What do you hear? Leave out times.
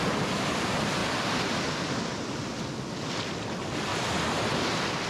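Shallow ocean surf breaking and washing around close by, with wind on the microphone.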